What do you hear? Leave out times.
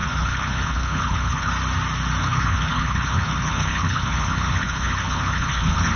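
Steady running hum of a small engine-driven wash pump, with an even hiss of spray from the soft-wash nozzle on the siding.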